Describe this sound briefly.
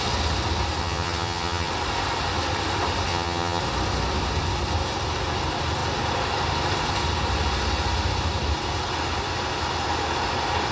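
Plasser & Theurer 08-32 U ballast tamping machine at work.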